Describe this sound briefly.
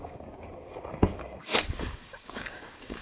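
Mountain bike rolling over rocky singletrack: tyres on dirt and rock with a constant clatter of knocks and rattles from the bike as it hits rocks and roots.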